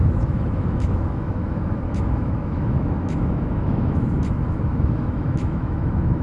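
Hero Splendor Plus motorcycle's single-cylinder engine running at cruising speed, mixed with a steady rush of wind. A faint click comes about once a second.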